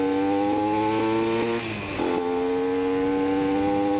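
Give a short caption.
Simson two-stroke moped engine under way. Its note sinks slowly.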